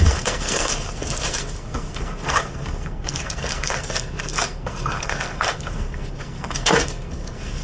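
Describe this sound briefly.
Panini Select basketball card pack being handled and torn open: the wrapper crinkles and tears in short irregular rustles.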